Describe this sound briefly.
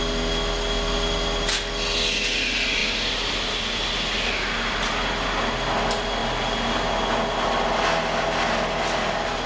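1962 Dover hydraulic elevator power unit running, its pump motor giving a steady hum and whine with occasional clicks.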